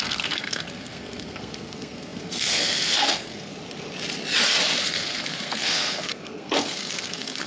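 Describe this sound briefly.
A spatula scraping under eggs on a propane camp-stove griddle, mixed with plastic cheese-slice wrapping crinkling, in several short rasping stretches.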